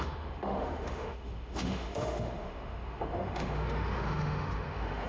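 Metal pliers clicking and knocking against a screw and the car's metal parts as the screw is turned in bit by bit: half a dozen sharp separate knocks, the loudest near the end, over a steady low hum.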